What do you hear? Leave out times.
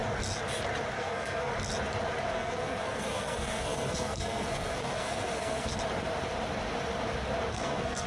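Steady rush of wind and road noise on a racing bicycle's GoPro at speed, with patches of higher hiss and a few short clicks from the bike.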